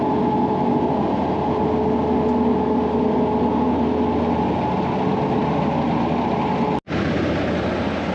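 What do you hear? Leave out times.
Heavy diesel machinery of a concrete pour, a concrete pump truck and a ready-mix mixer truck, running steadily with a constant hum.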